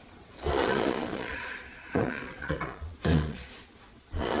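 Large bamboo cutting board being pulled out from against the kitchen wall and handled: a wooden scraping, then two sharp wooden knocks, the second, a little past three seconds in, the loudest, and another scrape near the end.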